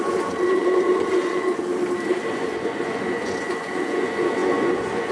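Uijeongbu Light Rail's rubber-tyred VAL light-metro train running at speed: a steady rolling rumble under a steady electric whine at several pitches.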